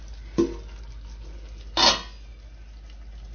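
Pan of papad curry simmering on the stove over a medium flame, with a short knock about half a second in and a louder clink of cookware about one and a half seconds in.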